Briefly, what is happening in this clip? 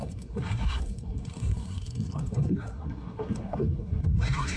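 Wind and water noise aboard a small fishing boat: an uneven low rumble with scattered knocks.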